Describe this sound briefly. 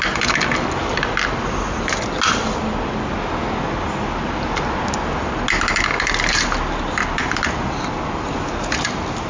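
Scattered light clicks and taps from kittens playing with a plastic wand toy on tiled pavement.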